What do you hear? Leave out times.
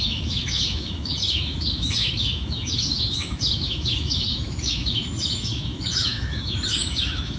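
Many small birds chirping and singing at once in a dense, continuous early-morning spring chorus of short high chirps. A low steady rumble runs underneath.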